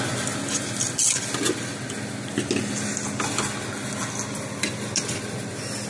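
Light clicks and taps of a spool of solder and small parts being handled on a workbench: a handful of sharp ticks, the loudest about a second in, over a faint steady hum.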